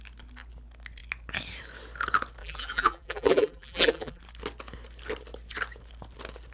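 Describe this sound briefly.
Close-miked mouth sounds of a girl.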